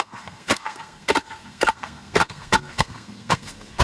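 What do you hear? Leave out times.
Water pouring from spouts and running down a stone cascade into a cement pond, a steady splashing.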